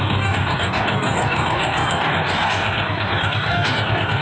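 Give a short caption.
Mini tractor loader's small diesel engine running steadily, with a fast, even pulse.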